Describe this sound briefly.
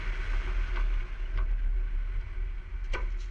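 A car driving steadily along a road, with a continuous low rumble of road and engine noise. A few short, sharp knocks are scattered through it.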